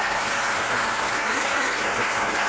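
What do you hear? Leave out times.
A large crowd applauding steadily, greeting a speaker who has just been introduced.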